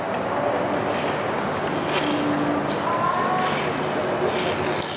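Indistinct background chatter of a crowd, steady throughout, with a few faint clicks.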